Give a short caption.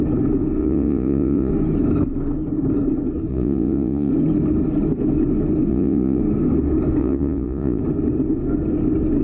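Ultra4 off-road race car's engine running loud and steady under way, heard from on board, the note dipping and picking up slightly with the throttle a few times.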